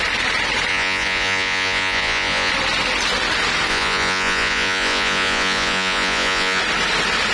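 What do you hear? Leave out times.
Homemade band sawmill running steadily without cutting: its engine and moving blade make a constant mechanical hiss and hum with no change in level.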